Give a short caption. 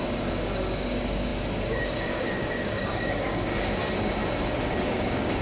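Stationary C751A metro train standing at an underground platform with its doors open: a steady hum from the car's equipment, with a thin constant high-pitched tone over it.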